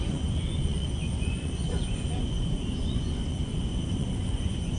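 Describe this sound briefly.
Tropical garden ambience: a steady high insect drone over a continuous low rumble, with a few faint, short bird chirps scattered through it.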